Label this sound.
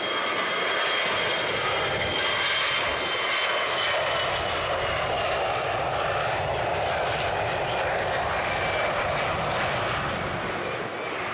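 jet engine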